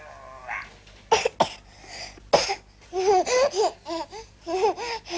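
People laughing in short repeated bursts, with a young child's high voice among the laughter. A few short, sharp bursts sound about one and a half and two and a half seconds in.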